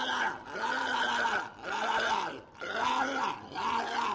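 Walrus calling over and over, five calls about a second apart, each rising then falling in pitch.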